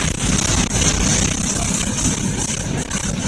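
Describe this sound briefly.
Steady running noise of a vehicle on the road: a low engine and tyre rumble with a hiss of wind over it.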